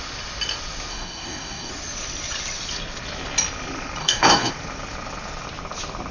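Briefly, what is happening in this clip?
Water poured from a glass bowl into a steel pot of chicken filling, with clinks of glass and pot.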